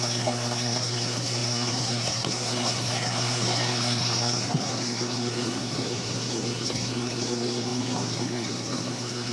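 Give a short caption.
Water pouring and trickling through a reef aquarium's sump, over a steady low hum from the pumps.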